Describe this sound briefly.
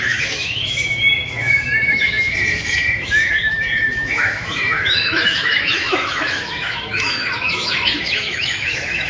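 Caged white-rumped shama (murai batu) singing: a dense, unbroken run of chirps, rapid trills and whistles.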